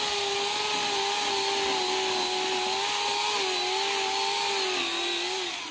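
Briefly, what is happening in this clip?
Electric chainsaw cutting a log in two runs.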